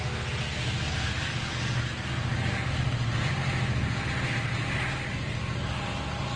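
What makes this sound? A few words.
diesel locomotive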